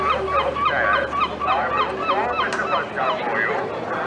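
Several gulls calling, short squawking calls coming several times a second and overlapping.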